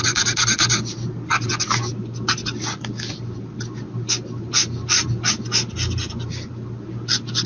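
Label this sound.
marker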